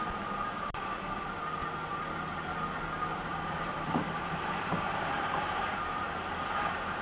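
Steady engine and road noise of a car being driven, heard from inside the cabin, with a brief dropout about half a second in.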